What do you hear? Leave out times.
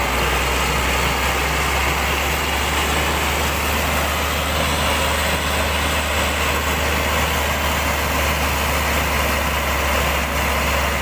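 Hyundai logging truck's diesel engine running at a low, even speed: a steady, unchanging low drone with no revving.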